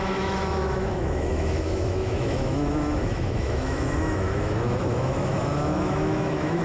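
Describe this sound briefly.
Racing kart engine heard from on board.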